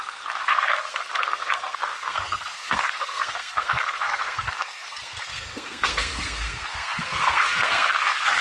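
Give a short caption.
Express train running along the track: steady wheel and coach rolling noise with scattered clicks.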